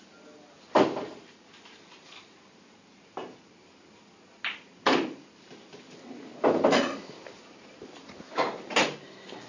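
Pool balls being struck and colliding: sharp clacks of cue on ball and ball on ball, about eight knocks spread across the stretch, the loudest about a second in.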